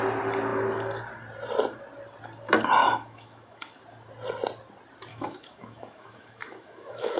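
Close-miked chewing and wet mouth sounds of a person eating golden apple snails with rice, with a few light clicks in between. A louder steady noise fades out in the first second or so.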